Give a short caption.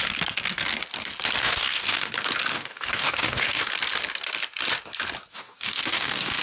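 Thin clear plastic sheet crinkling and crackling as it is peeled off an acrylic-painted canvas and handled.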